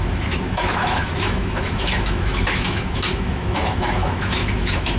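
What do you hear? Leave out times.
Cooked green mussel shells clicking and clinking as they are handled and pried open by hand, knocking against each other and against plates in irregular, scattered clicks.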